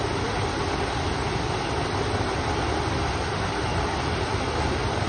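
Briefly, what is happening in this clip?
Steady, even rush of running water with no separate splashes.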